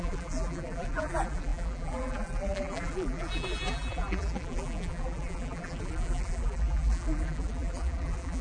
Via Libertà, Palermo domenica mattina
Passeggiata con biciclette di bambini... monopattini... (Romanlux) (edirol R-09HR)
PA, SIC, Italia